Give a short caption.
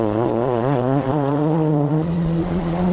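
Ford Focus WRC rally car's turbocharged four-cylinder engine at high revs, its pitch rising and falling quickly as the throttle is worked through a loose-surface slide, with tyre and gravel noise.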